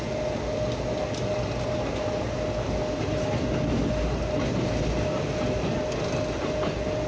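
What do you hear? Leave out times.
Passenger train running at high speed, heard from inside the coach: a steady rumble of wheels on the track with scattered clicks from rail joints and a steady hum over it.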